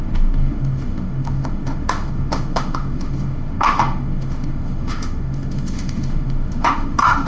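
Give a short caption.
Hands handling trading-card packaging.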